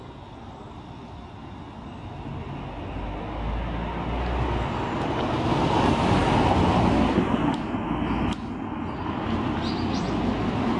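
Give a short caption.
Hankai Tramway's 1928-built Mo 161 streetcar approaching and running past close by, its wheels on the rails and its traction motors growing steadily louder.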